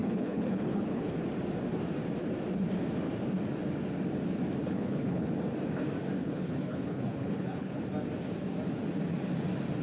Sequence of a journey with 'Tramwaj 19' from Bytom to Katowice, past peri-urban brownfield sites and along humming traffic arteries of the Upper Silesian Industrial Region. The tram itself couldn't be more regional: a 'Konstal 105Na', manufactured from 1979 to 1992 in Chorzów's Konstal factories.
Recorded with binaural microphones.